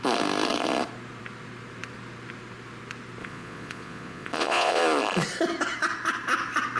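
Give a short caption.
Remote-controlled Fart Machine No. 2 playing its prerecorded fart sounds through its speaker, one after another at each press of the remote. There are drawn-out wavering ones, a short one, and a rapid sputtering one.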